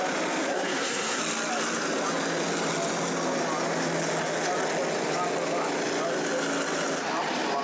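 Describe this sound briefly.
Pro Late Model stock car's V8 running at low speed, a steady engine drone, with indistinct voices mixed in.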